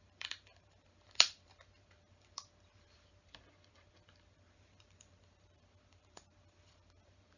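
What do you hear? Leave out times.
LEGO plastic pieces clicking and tapping as a door frame and door are handled and pressed onto the model.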